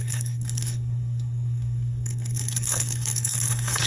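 Beaded jewelry and metal chains clicking and rustling as pieces are handled, with the clicks growing busier about halfway through, over a steady low hum.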